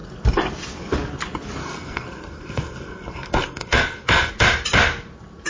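A fork clicking and scraping against a plate while eating: a couple of light clicks early on, then a quick run of about five sharp clicks near the end.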